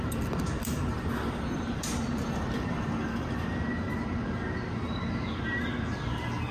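Dover hydraulic elevator answering a hall call: a sharp button click about a second in, then the car doors sliding open, over a steady low hum.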